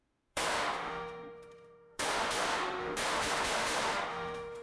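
CZ 75 Kadet .22 LR pistol firing a string of shots in a small foam-lined range booth. One shot comes about half a second in and another about two seconds in, then a run of quicker shots follows until the sound cuts off abruptly near the end.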